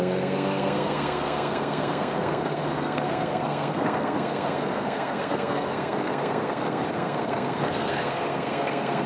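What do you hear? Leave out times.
Motorcycle engine running under way over a steady rushing noise.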